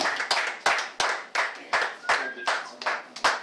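Audience clapping, with one pair of hands close by clapping loudly and evenly about three times a second over the lighter clapping of the rest, stopping near the end.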